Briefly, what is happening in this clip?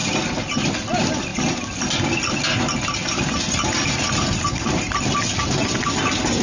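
Ox-drawn bullock carts going by on a paved road: the oxen's hooves clop and the spoked cart wheels roll and rattle.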